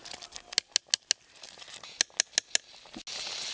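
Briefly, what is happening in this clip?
A metal spoon stirring and scraping through sweet potatoes in groundnut sauce in a metal saucepan.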